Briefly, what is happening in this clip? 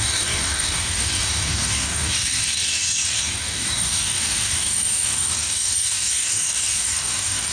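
Slow freight train passing close by.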